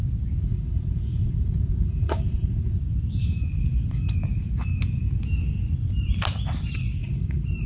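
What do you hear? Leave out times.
Camp cook kit and French press being handled.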